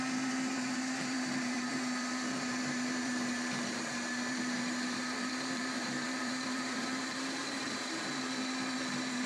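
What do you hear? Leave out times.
DAKE SE 5X6 RCT benchtop horizontal bandsaw starting up.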